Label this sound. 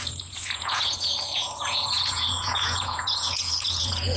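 animal chirps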